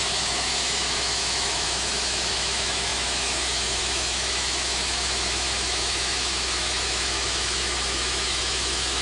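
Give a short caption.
Diesel engine of a crawler-mounted blasthole drill rig running steadily: a deep even hum under a loud, constant hiss.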